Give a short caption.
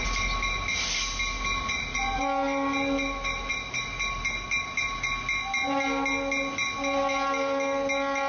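Grade-crossing bell ringing while the lead EMD GP38-2 freight locomotive blows its horn in the crossing pattern: two long blasts, a short and a long.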